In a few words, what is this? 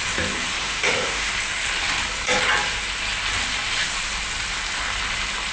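frying pan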